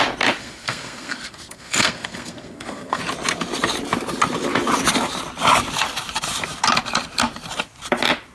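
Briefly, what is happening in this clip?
AA batteries and the plastic battery compartment of a smoke and carbon monoxide alarm being handled.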